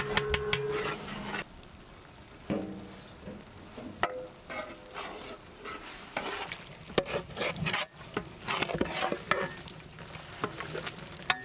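A long metal ladle stirring and scraping through a large aluminium pot of frying onion-tomato masala, with repeated metal clicks over a steady sizzle.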